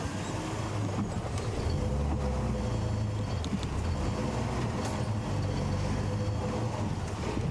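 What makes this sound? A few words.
vehicle engine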